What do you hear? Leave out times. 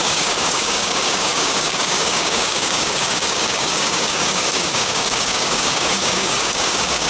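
Heavy rain pouring steadily onto a wet paved street, an even hiss of drops splashing with no breaks.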